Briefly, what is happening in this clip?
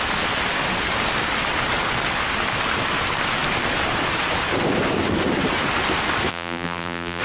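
Steady rain with rolling thunder.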